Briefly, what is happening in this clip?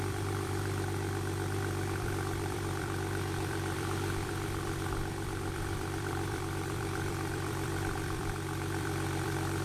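BMW M235i's 3.0-litre turbocharged straight-six, on its stock exhaust, on a cold start.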